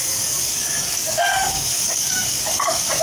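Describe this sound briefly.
Pork, shrimp and green beans sizzling steadily in a wok, with stirring.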